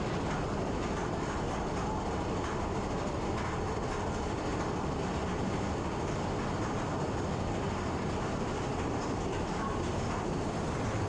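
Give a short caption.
Mine-train roller coaster running on its track: a steady rumble and clatter of wheels and cars, heard from on board.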